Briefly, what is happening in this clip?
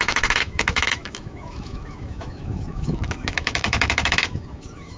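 Power driver fastening small wooden blocks to a plywood strip.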